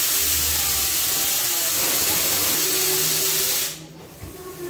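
Loud, steady hiss of compressed air venting from the train's air brake system, cutting off suddenly about four seconds in.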